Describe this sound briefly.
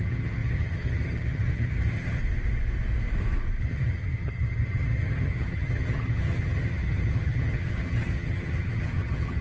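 Small street-kart engine running steadily at cruising speed, with a steady high whine over it and wind rushing over the microphone.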